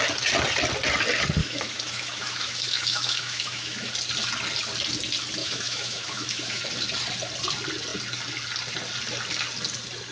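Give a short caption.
A wire whisk beating a wet yogurt-and-oil dough mixture in a plastic bowl.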